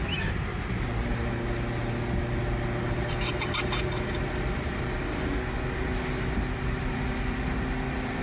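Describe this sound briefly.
Steady road noise heard from inside a moving car's cabin: the engine running and the tyres rolling on the highway, with the engine note drifting slowly up and down.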